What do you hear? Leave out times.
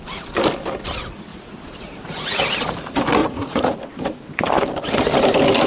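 Scale RC rock crawler's electric motor and geartrain whining as it crawls over boulders, with its tyres and chassis scraping and clattering on the rocks.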